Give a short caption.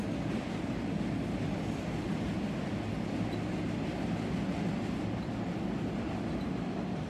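Older MBTA Red Line subway car running, heard from inside the car: a loud, steady rumble of wheels on rail.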